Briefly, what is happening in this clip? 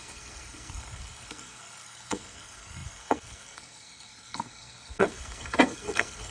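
French fries frying in hot oil in an electric grill's pan.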